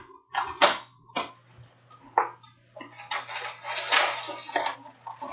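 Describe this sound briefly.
Cardboard hobby box and foil-wrapped Panini Prizm trading card packs being handled: uneven rustling, crinkling and sharp knocks as the box is opened and the packs are pulled out. A steady low hum sits underneath.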